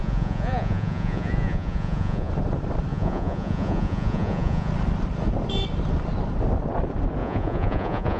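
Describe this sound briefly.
Loud, steady low rumble of wind buffeting the microphone of a camera moving alongside the runners.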